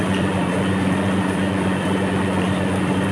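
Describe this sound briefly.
A steady low machine hum, like an appliance motor, holds level throughout.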